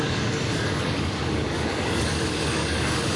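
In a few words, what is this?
freight train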